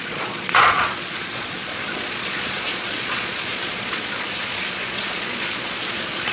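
Floured chicken pieces sizzling as they brown in hot olive oil in a pan over a high gas flame: a steady frying hiss, with two brief louder crackles just after the start and about half a second in.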